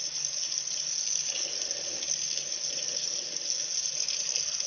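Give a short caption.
Kitchen tap running steadily, water splashing into the sink as fermented tomato seed is rinsed under it.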